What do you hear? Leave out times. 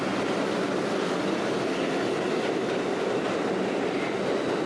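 R62A subway train on the IRT Lexington Avenue Line pulling out of the station and running along the track: a steady loud rumble of motors and steel wheels on rail.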